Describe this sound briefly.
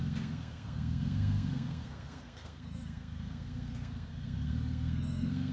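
Third-generation Toyota Tacoma's engine working under throttle as the pickup crawls up a rocky chute.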